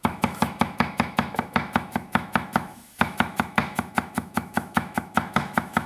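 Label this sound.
knife chopping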